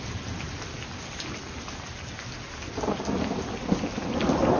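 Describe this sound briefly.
Steady rain with many fine drop ticks, under rolling thunder.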